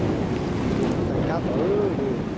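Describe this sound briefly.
Wind buffeting the microphone.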